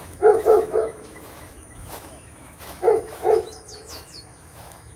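An animal barking: three short barks about half a second in, then two more a little past the middle, with faint high bird chirps just after.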